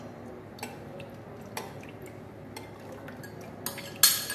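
Metal spoon scraping and tapping against a small porcelain bowl: a few faint clicks, then several louder clinks near the end.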